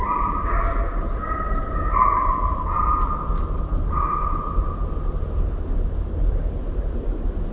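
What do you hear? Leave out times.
Steady high-pitched drone of insects in the woods.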